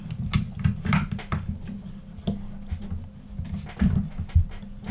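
Irregular clicks and knocks from a plastic segmented flexible helping-hands arm being bent and set into position on a workbench, the sharpest knocks about a second in and again near four seconds, over a steady low hum.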